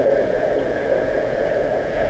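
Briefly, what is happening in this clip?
Steady underwater hum of a swimming pool, heard through a waterproof camera housing.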